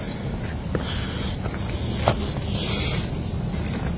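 Steady high-pitched drone of a summer insect chorus, with a few footsteps on the trestle, the sharpest about two seconds in.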